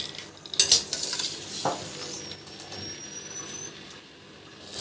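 A steel wire skimmer clinks against a steel pot and bowl as blanched peas are scooped out and moved into iced water. There are a few sharp clinks in the first two seconds, then only quieter scraping.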